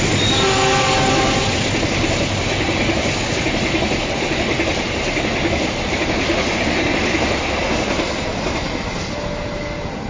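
KA Argo Parahyangan passenger train running through close by: the carriages' wheels roll and clatter over the rail joints. There is a short horn blast about half a second in, and the rumble slowly fades as the train draws away. Faint short two-note tones repeat near the end.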